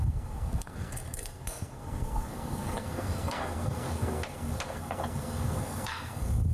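Carrots sautéing in a frying pan: a steady sizzle, with several sharp knocks and scrapes as the metal pan is moved and shaken on the gas range's grate, and heavier thumps at the start and near the end.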